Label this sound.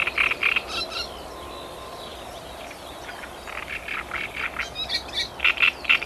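frog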